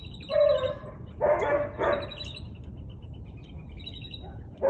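Husky barking, four barks: one about half a second in, two close together around a second and a half and two seconds, and one near the end. Birds chirp in the background between the barks.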